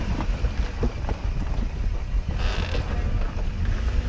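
A 4x4's engine and drivetrain rumble at crawling speed over a rocky trail, with wind buffeting the microphone, scattered short knocks, and a brief hiss a little past halfway.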